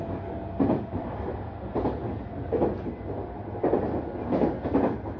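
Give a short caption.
Nankai Main Line express train running at speed, heard from aboard: a steady rumble broken by frequent, irregular clacks of the wheels over rail joints.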